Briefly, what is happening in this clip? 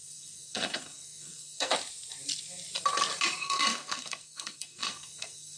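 Pressure cooker being set on a gas stove and its lid fitted and locked.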